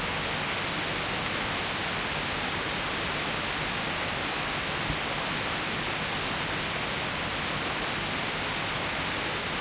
Forest WildRiver Atmo
Normally this is a small creek in the forest - but this time after 4 Days of constant rain, the creek became a river - and ran wildly through the forest. This pack contains different recordings from further away and close up of the flowing creek. So could be useful for a nice soundmontage of getting closer to a waterstream or hearing iht from a distance.....